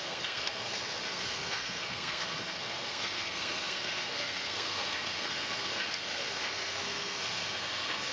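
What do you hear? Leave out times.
Steady, loud hiss of factory-floor machinery noise with faint steady tones running through it.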